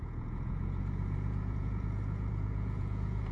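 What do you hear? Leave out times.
Heavy diesel engine of earthmoving machinery running steadily.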